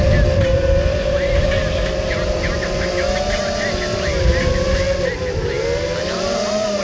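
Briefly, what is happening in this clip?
Eachine Wizard X220 racing quadcopter whining steadily in flight.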